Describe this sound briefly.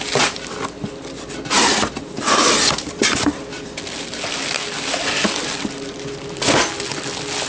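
Large plastic bags of rice-cake sticks crinkling and rustling as gloved hands pull and handle them, with sharp knocks and clicks against the cardboard box and steel worktable.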